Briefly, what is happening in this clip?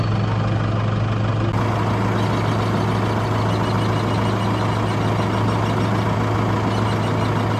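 Vehicle engine idling steadily: a constant low hum.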